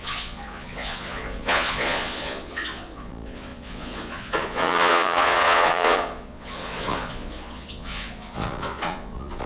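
Water splashing and sloshing in a plastic bucket, with one loud pour about halfway through that lasts a second and a half, among scattered knocks of plastic being handled.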